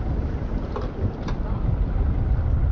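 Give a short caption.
A small fishing boat's engine runs steadily with a low rumble, and a few sharp clicks sound now and then.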